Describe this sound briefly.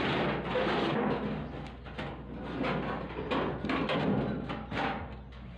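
Corrugated metal roofing sheet being lifted, shifted and pulled aside by hand, rattling and scraping in a run of loud irregular bursts.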